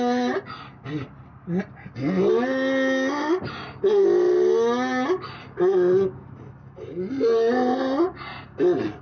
Sound effects > Animals
Donkeys - Two Donkeys Braying, Close Perspective
Recorded using an LG Stylus 2022, these donkeys in a trailer braying